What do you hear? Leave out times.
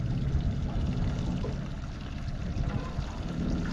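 Outboard motor running at trolling speed with a steady low hum, water splashing and gurgling along the stern.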